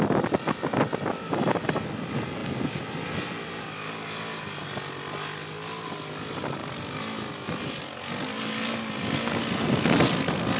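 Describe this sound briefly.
Quad (ATV) engine revving hard on a sand dune.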